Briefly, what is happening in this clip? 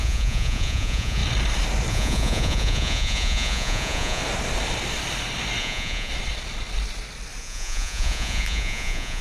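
Rushing wind buffeting the microphone of a body-mounted camera, with the hiss and splash of water spray off a wakeboard skimming the lake.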